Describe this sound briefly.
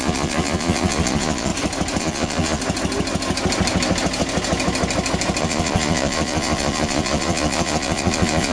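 Pampa tractor's hot-bulb engine idling with a steady, even beat of firing strokes.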